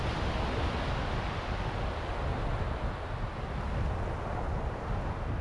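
Wind buffeting the microphone over a steady rush of sea water and waves.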